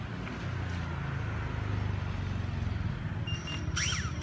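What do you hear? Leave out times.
Fimi X8 SE quadcopter's motors and propellers running on a raised hand with a low hum.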